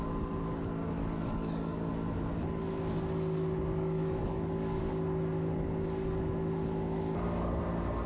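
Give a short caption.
A small boat's two-stroke outboard motor running steadily with an even engine hum.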